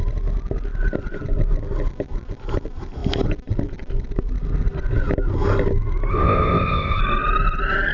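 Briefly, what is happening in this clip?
Rushing wind and water noise on the camera's microphone as a kiteboard hydrofoil rides at speed, throwing spray.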